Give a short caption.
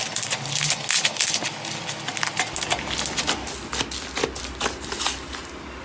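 Hands squishing and pulling apart a fluffy cloud slime, a steady crackling and tearing.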